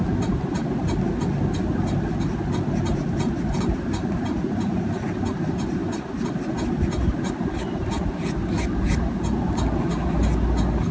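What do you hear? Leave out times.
Paintbrush strokes rubbing and scratching on watercolour paper, with faint clicks.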